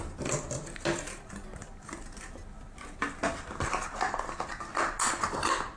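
Cardboard phone packaging being handled: rustling and scraping with many light taps and clicks as the box insert is lifted out and a wall charger is unwrapped.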